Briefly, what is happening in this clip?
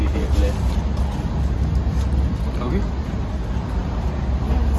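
Passenger train in motion heard from inside the coach: a steady low rumble of running noise.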